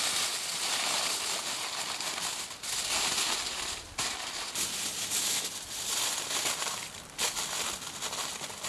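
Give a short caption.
Aluminium foil and paper crinkling and crackling irregularly as a food parcel is folded and wrapped by hand, with a few sharper crackles.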